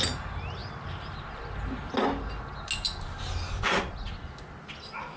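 Metal tools and parts clinking and knocking: four sharp strikes over about four seconds, one of them a quick double. Birds chirp faintly in the background.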